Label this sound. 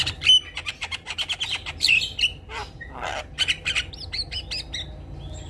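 myna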